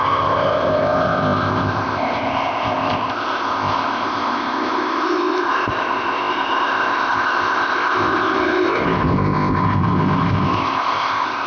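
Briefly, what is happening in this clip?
Sur-Ron electric dirt bike riding at speed, its motor and drive whining in several tones that rise and fall in pitch as the rider speeds up and slows. Wind buffets the microphone in gusts.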